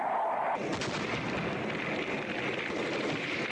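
Vietnam War newsreel sound: an aircraft's engine note, falling slightly in pitch, gives way suddenly about half a second in to dense, rapid crackling of gunfire and explosions.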